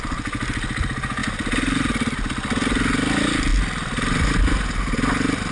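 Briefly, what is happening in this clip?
KTM 500 EXC enduro bike's single-cylinder four-stroke engine running under load, its revs rising and falling constantly with the throttle. There are occasional sharp knocks in the mix.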